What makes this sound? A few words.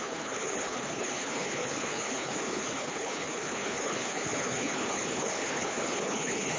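stream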